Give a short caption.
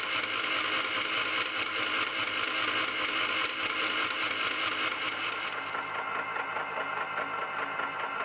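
A Mini's 1400cc A-series engine spun over on the starter motor with its spark plugs out, a fast, even pulsing churn, to build up oil pressure before a first start.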